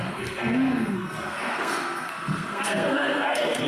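Indistinct voices at a meal table. About a second in comes a short vocal sound that rises and falls in pitch. Near the end there are a few light clinks of metal spoons on plates.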